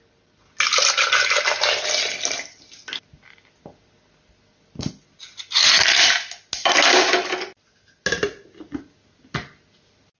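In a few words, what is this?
sink tap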